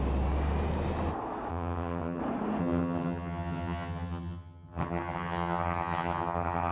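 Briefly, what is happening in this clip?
Audi RS e-tron GT electric car driving fast: tyre and wind rush with a faint rising electric-motor whine and a low hum. The sound comes in several edited segments that start and cut off abruptly.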